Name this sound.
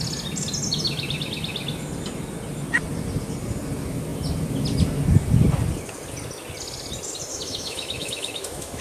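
bird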